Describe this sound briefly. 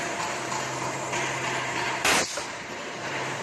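Cable tray roll forming machine running, a steady low hum under constant mechanical noise.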